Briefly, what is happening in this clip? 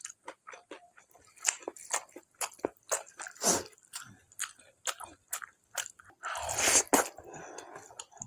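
Close-miked eating of mutton curry with dhido by hand.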